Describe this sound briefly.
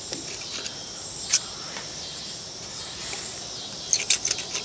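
Scattered light metallic clicks and scratches of a steel dental pick scraping hardened grease and grime out of the grease raceway in a bulldozer bucket pin bore.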